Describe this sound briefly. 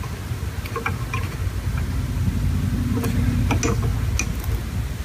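A few faint clicks from the cross-slide handwheel and leadscrew of a small Harbor Freight lathe-mill as the handwheel is rocked back and forth: the play being taken up, the sign of backlash (slop) in the cross-slide.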